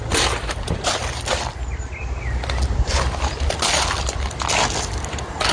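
Footsteps crunching on a gravel drive, a few irregular steps with the loudest about three and a half seconds in, over a low steady rumble.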